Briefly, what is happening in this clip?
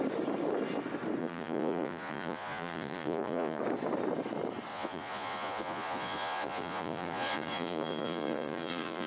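Electric ducted fans of a radio-controlled A-10 model jet in flight: a steady rushing hiss with a thin high whine.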